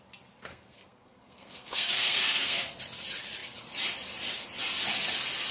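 A short knock right at the start. About one and a half seconds in, water starts running from a kitchen tap into the sink, splashing unevenly, and it stops near the end.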